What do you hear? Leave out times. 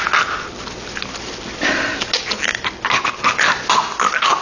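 Two men gagging and whimpering in disgust while chewing foul-tasting novelty candies, in short irregular bursts of retching noises and strained vocal sounds.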